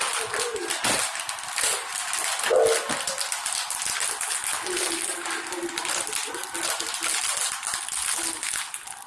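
Plastic snack-style packet crinkling and crackling as it is handled and pulled at to tear it open. A short voice-like sound about three seconds in.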